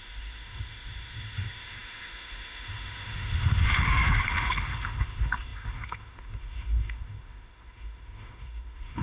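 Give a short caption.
Kayak paddle strokes dipping and splashing in fast-flowing river water, over a gusty low rumble.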